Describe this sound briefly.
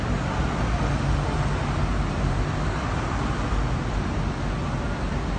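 Steady city road traffic: motor vehicles running past with a continuous low rumble.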